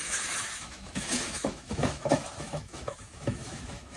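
Rustling and crinkling of a shoe dust bag as a platform wedge sandal is slid into it, with scattered small taps and knocks.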